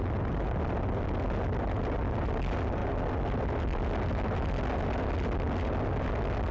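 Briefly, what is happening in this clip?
Loud, steady wind noise buffeting a bicycle-mounted camera's microphone as the bike rides at racing speed.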